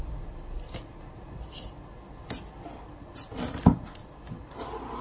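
Knife blade cutting through a baked chocolate-chip cake on parchment paper: a soft thump as the cut starts, a sharp click about three and a half seconds in, and a scraping, crumbly slicing sound near the end.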